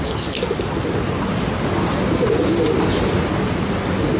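Feral pigeons cooing, low and wavering, about two seconds in and again near the end, over a steady background of street noise.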